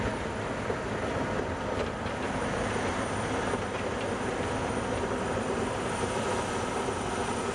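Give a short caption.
Large truck-mounted rotary snowblower at work, its engine running steadily under load while the blower throws snow.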